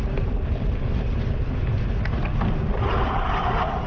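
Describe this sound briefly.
Wind buffeting a GoPro's microphone during a cyclocross race ride, a steady low rumble with frequent rattles and knocks from the bike on rough ground.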